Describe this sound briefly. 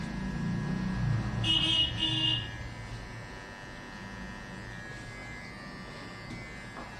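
Electric hair clipper/trimmer running with a steady hum while the hairline is outlined.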